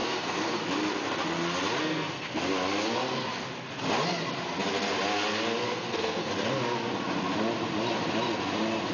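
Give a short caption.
Formula Student race car's engine revving up and down as the car is driven, its pitch climbing and falling again and again with the throttle.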